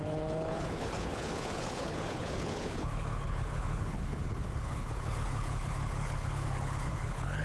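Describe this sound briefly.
Motorcycle engine accelerating through the gears.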